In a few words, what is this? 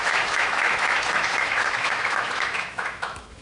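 applause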